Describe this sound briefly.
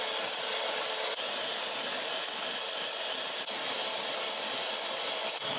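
Electric hand mixer running steadily with a high motor whine, its twin beaters whipping cream in a bowl.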